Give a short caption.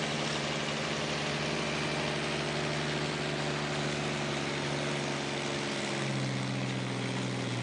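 1962 Farmall 460 tractor's six-cylinder engine working hard under load, pulling a weight-transfer sled.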